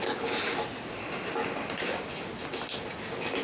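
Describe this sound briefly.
Thin origami paper being folded and creased by hand on a ukulele's body: irregular soft rustles and crinkles, with a few sharper crackles as folds are pressed down.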